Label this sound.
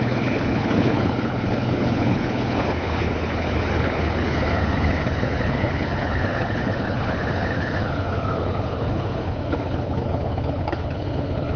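motorcycle engine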